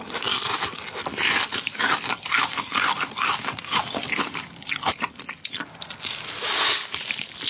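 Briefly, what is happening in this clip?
Crunching bites and chewing of crispy fried chicken with a garlic-breadcrumb coating.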